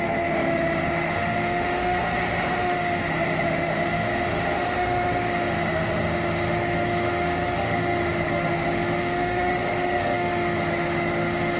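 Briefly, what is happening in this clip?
Diesel engines of a John Deere track tractor and a Kirovets articulated tractor running steadily under load while the stuck tractor is towed out of deep mud, with a steady whine that wavers slightly in pitch a few times.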